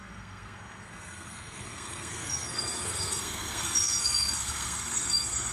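A full-size school bus driving past on a road, its engine a low rumble that grows louder as the bus draws near and passes, loudest about four seconds in.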